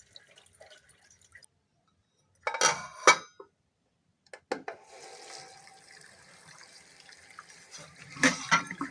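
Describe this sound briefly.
Tap water running steadily into a sink and over a stainless-steel tumbler as it is scrubbed with a scouring sponge, with a few brief louder knocks or splashes as the tumbler is handled.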